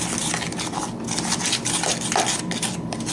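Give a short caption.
Several quick spritzes from a trigger spray bottle of lemon juice and a metal fork stirring and scraping a damp, clumping baking-soda mixture in a plastic bowl.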